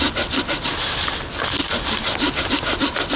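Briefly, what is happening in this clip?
Hand saw cutting a dead branch on a conifer trunk.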